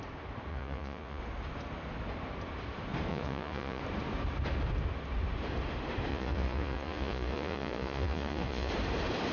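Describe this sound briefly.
Kiha 40/Kiha 47 diesel railcars running by, with the deep rumble of the train and clattering wheels.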